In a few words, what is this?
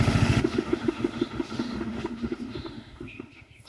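engine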